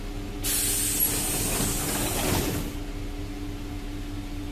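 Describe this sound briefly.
ER2R electric train standing with a steady hum.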